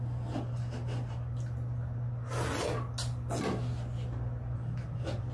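Watermelon being eaten with spoons: a few short, wet eating sounds about two and a half and three and a half seconds in, over a steady low hum.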